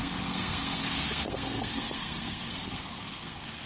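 Riding noise from a motorcycle: wind rushing over the microphone with the bike's engine underneath. The hiss drops sharply about one and a half seconds in, and the sound fades as the bike slows.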